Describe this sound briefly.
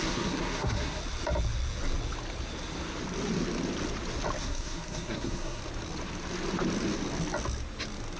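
Wind buffeting the microphone over water moving around a small fishing boat, a steady rumble, with scattered light clicks and knocks from on board.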